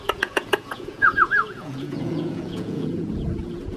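Birds calling: a quick run of sharp ticks, then three short chirps about a second in, then a longer low call through the second half.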